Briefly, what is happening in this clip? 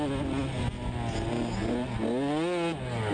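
85cc-class motocross bike engine being ridden hard, its pitch climbing and dropping again and again as the throttle opens and closes through the gears, with wind rushing over the microphone.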